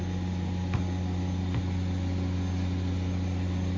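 Steady low mechanical hum with a constant pitch, like an engine idling, and two faint thuds about a second and just under two seconds in.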